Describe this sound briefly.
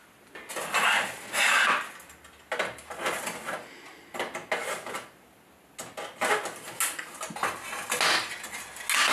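Steel armour plates clinking, clattering and scraping against each other and the metal bench as they are handled.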